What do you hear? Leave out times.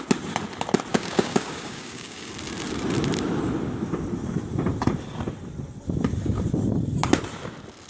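Aerial fireworks shells bursting over a lake: many sharp cracks and pops, with stretches of low rumble that rise and fade several times.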